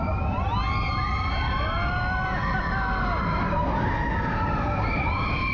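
Roller coaster riders screaming together, many overlapping yells rising and falling in pitch, over the steady low rumble of the Expedition Everest coaster train running on its track.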